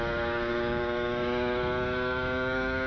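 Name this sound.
vehicle horn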